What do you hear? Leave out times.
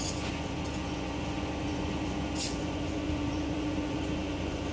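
Electric ice crusher running with a steady hum, with a few sharp knocks against the ice.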